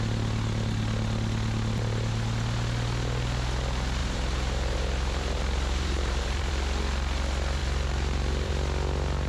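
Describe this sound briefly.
Piper Cherokee 235's six-cylinder Lycoming O-540 engine and propeller running steadily during a ground run-up after a fresh oil change.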